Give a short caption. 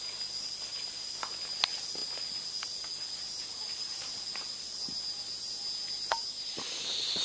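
Rainforest insects keeping up a steady high-pitched drone.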